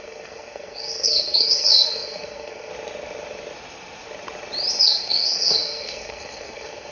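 Small woodland birds calling faintly: short runs of about four quick, very high notes and pairs of sweeping whistled notes, repeated several times, over a faint steady hum.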